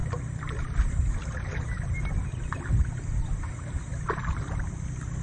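Steady low noise of a small outrigger boat sitting at sea, mostly wind and water against the hull, with a few light knocks.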